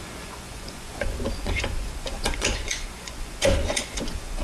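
Scattered light metallic clicks and ticks from hands working the gear and shift parts of an open kei mini truck manual transmission, with a sharper click about three and a half seconds in.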